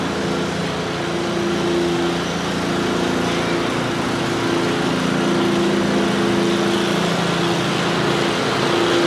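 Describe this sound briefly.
An engine running steadily, its pitch wavering slightly, slowly growing louder.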